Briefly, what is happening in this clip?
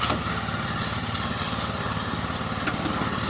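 Engine of a portable concrete mixer running steadily, with a few sharp clanks over it.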